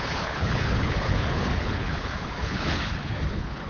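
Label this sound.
ocean surf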